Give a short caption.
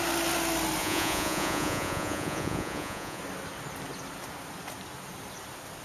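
A car drives past close by on the street.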